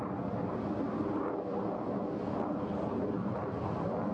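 HAL Tejas light combat aircraft flying overhead, its jet engine noise a loud, steady, dense rumble.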